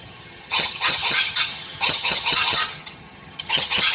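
Matrix AGM STG-44 airsoft rifle firing three quick strings of sharp snapping shots, a few shots in each string.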